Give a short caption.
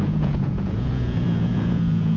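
Yamaha motorcycle engine running under steady throttle at about 50 km/h, heard from the rider's position, with wind rushing over the microphone.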